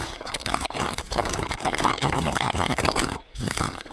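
Thick bel (wood apple) sharbat poured from above into a glass jar mug, splashing and gurgling as the glass fills, with a brief break about three and a half seconds in.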